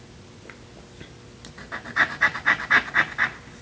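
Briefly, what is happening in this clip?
A scratch-off lottery ticket's coating being scraped away in three short bursts of quick back-and-forth strokes, each burst uncovering one number, with quiet pauses between them.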